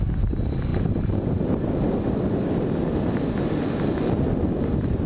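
Wind rushing over the microphone of a camera mounted on a moving electric bike, mixed with tyre and road noise. A loud, steady rumble with a faint high-pitched whine that comes and goes.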